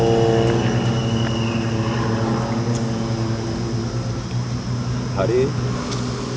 Aclimação, São Paulo - State of São Paulo, Brésil - Krishna Believers
In the park Aclimaçao in Sao Paulo, two people are meditating for Krishna.
People are walking around, the city is in background.
Recorded by a Binaural Setup with 2 x Sanken COS11D on a Handy Recorder Zoom H1
Sound Reference: 170213ZOOM0009
13 February, 18:00